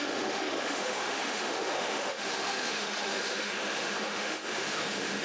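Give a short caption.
Water spraying from a car-wash hose, a steady rushing hiss with a steady hum underneath.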